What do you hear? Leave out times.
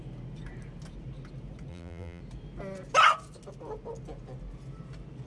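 Young chickens pecking at salad in a steel bowl, with scattered faint beak clicks.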